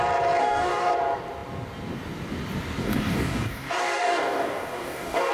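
Air horn of an approaching Brightline Siemens SCB-40 locomotive sounding for the grade crossing. One long blast ends about a second in, and after a pause with a low rumble another long blast begins about three and a half seconds in, getting louder near the end.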